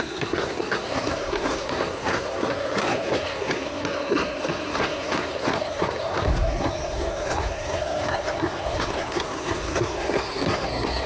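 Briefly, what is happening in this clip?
Four-legged walking robot running: a steady mechanical whine in two tones, with many irregular clicks and taps from its footfalls and joints.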